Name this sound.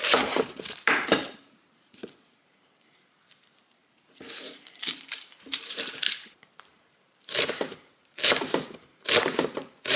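knife chopping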